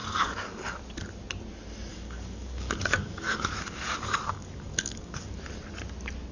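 Close-miked mouth sounds of eating a thick, airy strawberry curd yogurt off a spoon: wet lip smacks, tongue clicks and chewing, with many short clicks scattered through.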